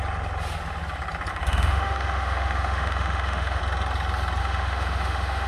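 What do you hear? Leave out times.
Farm tractor's engine running steadily as it pulls a tillage implement through orchard soil.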